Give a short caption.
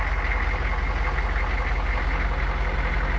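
Humvee's diesel engine idling steadily while the front wheels are steered.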